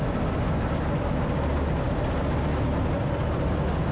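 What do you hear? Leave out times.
Massey Ferguson 86 combine harvester running steadily while cutting wheat: a continuous drone of the engine and the cutting and threshing works, heard from the open driver's seat.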